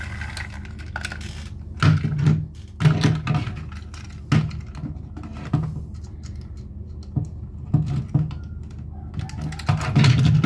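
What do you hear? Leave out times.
Toys being handled by hand.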